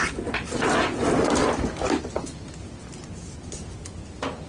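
A 1976 Triumph TR7 wiring loom being handled by hand: bundles of wire and plastic connectors rustling and clicking against each other for about two seconds, then a single click near the end.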